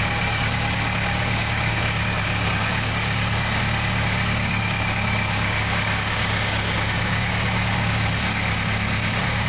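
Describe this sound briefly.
Case 1840 skid steer's four-cylinder diesel engine idling steadily.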